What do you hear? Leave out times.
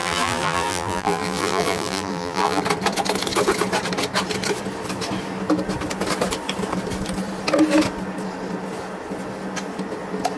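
Grey PVC drain pipes and fittings being handled and pushed together: scattered plastic clicks, knocks and scrapes.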